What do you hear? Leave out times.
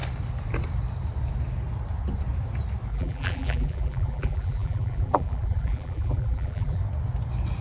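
Crickets chirping steadily in a continuous high trill, with a few faint clicks and knocks scattered through it.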